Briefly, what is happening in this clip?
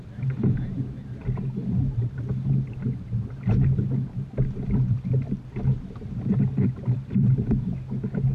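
Drag boat's inboard engine idling steadily, still in its break-in period, with irregular knocks on the boat.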